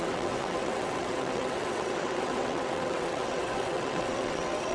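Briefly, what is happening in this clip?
A BART train's motors and equipment humming at the platform.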